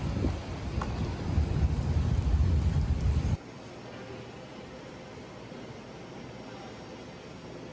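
Wind buffeting a phone microphone outdoors: a loud, uneven low rumble. It cuts off suddenly almost three and a half seconds in, leaving a quieter steady hiss of room tone.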